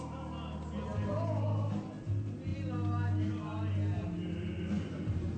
The small pub in the historic center of Zadar was crowded with people singing and celebrating the Independence Day of Croatia.
Zadar, Croatia